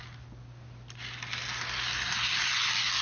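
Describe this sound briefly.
Packaging being handled: a few sharp clicks and knocks.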